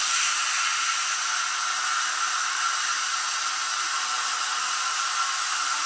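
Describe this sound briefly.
Dental high-volume suction hissing steadily with a thin whistle while the air-water syringe rinses acid etch gel off a molar.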